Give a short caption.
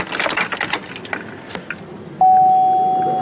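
Keys jangling and clicking as the ignition key of a 2004 Chevrolet Avalanche is turned to the accessory position.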